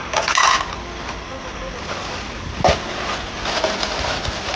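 Steady hiss of a single-burner cartridge gas camp stove running under a covered foil pot of simmering udon, with a sharp knock just before 3 seconds in.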